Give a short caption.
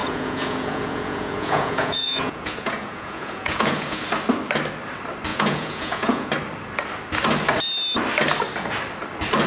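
Semi-automatic ultrasonic tube filling and sealing machine running: a steady mechanical hum.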